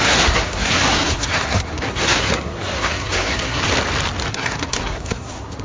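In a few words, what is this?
plastic tarp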